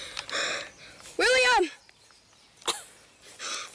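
A child's voice making breathy gasps and one loud, pitched wailing cry that rises and falls about one and a half seconds in, with a sharp click near the three-second mark.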